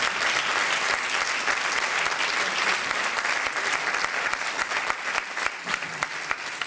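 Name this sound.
audience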